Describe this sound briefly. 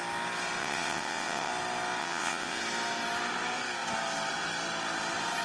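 Supercharged Toyota GR86's 2.4-litre flat-four engine held at high revs through a drift, steady with a slight waver in pitch, with the rear tyres spinning.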